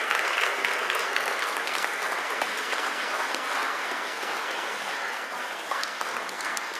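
Audience applauding: steady, dense clapping that eases slightly toward the end.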